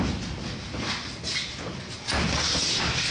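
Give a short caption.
Sparring punches from boxing gloves landing in irregular flurries of sharp thuds on gloves and headgear, mixed with shuffling footwork on the ring canvas.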